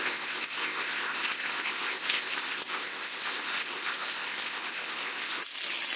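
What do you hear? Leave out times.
Raw chicken fillet pieces being laid into hot oil in a frying pan with a metal spoon: a light crackle of oil with scattered clicks of the spoon against the pan.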